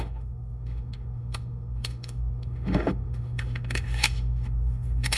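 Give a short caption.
Sharp metallic clicks and clacks of a pistol being handled and readied, over a steady low hum.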